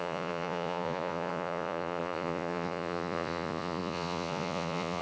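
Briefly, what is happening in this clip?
Engine-driven crop threshing machine running steadily at a constant loud level, with no pauses.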